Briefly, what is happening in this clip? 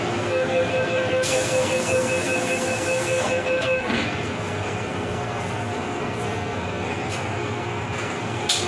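MTR M-Train metro train running between stations with a steady rumble of wheels on rail.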